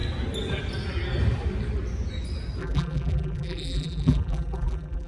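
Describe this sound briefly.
Basketball game on a hardwood court: the ball bouncing and players' and spectators' voices, echoing in a large gym.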